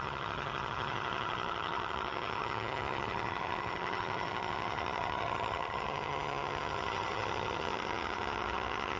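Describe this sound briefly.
Vertical milling machine running a brazed-carbide face mill through weld beads on a steel tube: a steady machine hum under a continuous grinding cutting noise. The cutter is running hotter than it should, which the machinist puts down to the face mill getting a little dull.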